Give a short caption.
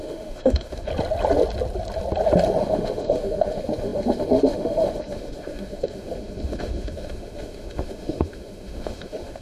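Underwater water noise heard through a submerged camera: irregular bubbling and gurgling in uneven clusters, over a faint steady hum.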